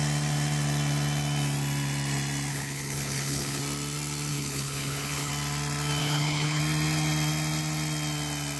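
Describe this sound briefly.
Two-stroke chainsaw in a chainsaw mill running steadily under load as it rips lengthwise through a large log, its engine note wavering slightly in pitch as the cut goes on.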